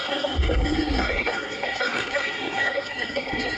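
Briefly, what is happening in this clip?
Several cowbells ringing steadily on grazing livestock, many overlapping bell tones that waver without a beat.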